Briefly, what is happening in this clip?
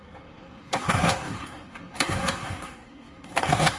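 Stage 4 Predator 212cc single-cylinder engine being pull-started with its recoil starter.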